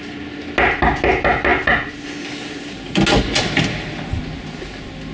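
About seven rapid knocks on a wooden door, then, about two seconds later, the metal lever handle and latch clicking as the door is opened.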